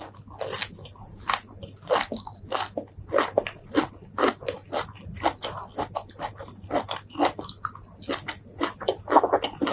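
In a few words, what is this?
eating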